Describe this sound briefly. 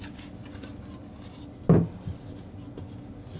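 A stainless steel mixing bowl handled on a kitchen counter: mostly quiet handling.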